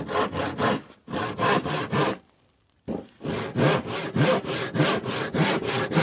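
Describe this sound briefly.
Hand saw crosscutting a softwood board.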